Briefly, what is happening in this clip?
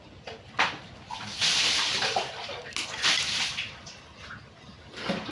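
Steel bonsai root cutters snipping through the roots of a dug-up tree stump: several sharp snips, with rustling of roots and soil between them.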